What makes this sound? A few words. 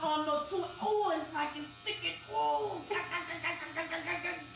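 tattoo machine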